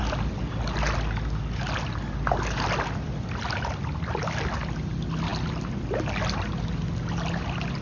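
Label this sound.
water splashing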